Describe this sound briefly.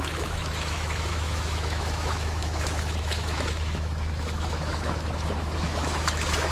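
Water sloshing and lapping, with scattered small splashes, over a steady low hum.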